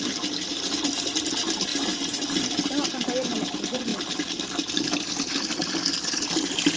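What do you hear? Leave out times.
A stream of water pouring and splashing into a large metal cooking pot as it fills.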